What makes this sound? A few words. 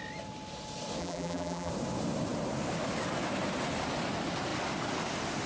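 ocean surf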